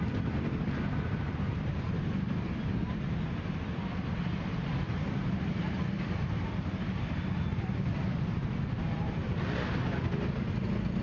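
Steady city street traffic noise from a busy avenue, mostly deep and low, with a brief louder swell about nine seconds in.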